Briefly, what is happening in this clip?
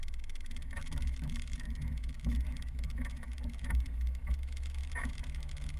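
Wind buffeting the microphone in a low, uneven rumble, with water slapping and knocking against the hull of an inflatable boat.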